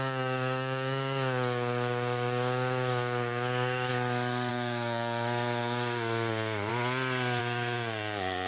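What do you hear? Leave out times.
Two-stroke chainsaw cutting into a tree trunk at full throttle.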